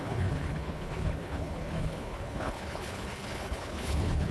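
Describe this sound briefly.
Car ferry's diesel engine running with a steady low hum, under heavy wind buffeting on the microphone.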